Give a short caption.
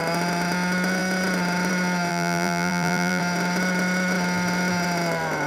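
Nitro RC engine idling unsteadily.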